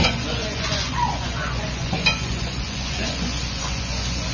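Food sizzling steadily on a large hot iron griddle as pav buns are pressed into the frying spiced egg masala. There are a couple of sharp clicks, one right at the start and one about two seconds in.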